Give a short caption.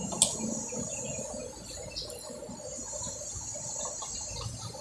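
Light clicks and taps from hands working in the wiring of an opened air-conditioner unit.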